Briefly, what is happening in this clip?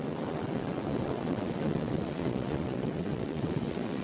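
Rough storm surf breaking and washing up a sandy beach in a steady, loud rush, with strong wind buffeting the microphone.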